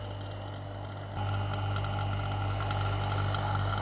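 Small electric vacuum pump running with a steady hum, holding vacuum on a resin-infusion bag as epoxy is drawn in, with a faint high crackle over it. It gets louder about one and a half seconds in.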